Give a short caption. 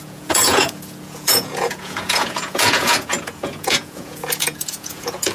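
Metal hand tools (a hammer, screwdrivers and wrenches) clanking and clinking as they are picked up, moved and set down on a wooden workbench. It comes as a dozen or so irregular knocks and rattles.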